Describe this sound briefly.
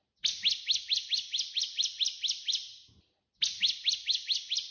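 Bar-winged prinia (ciblek kristal) singing.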